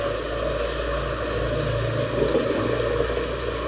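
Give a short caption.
Small motor of a toy boat running steadily in a tub of water.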